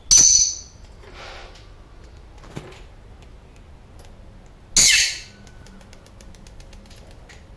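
Peach-faced lovebird giving two loud, shrill chirps about five seconds apart, each brief and sharp-edged.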